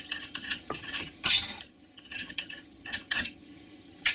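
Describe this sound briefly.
Irregular metal clicks, clinks and short scrapes of a steel spanner and nut as the nut holding a copper disc on a steel mandrel is worked loose by hand, with a faint steady hum underneath.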